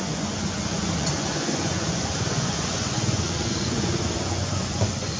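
Steady rumbling background noise with a faint high whine running through it, and one small tick about four and a half seconds in.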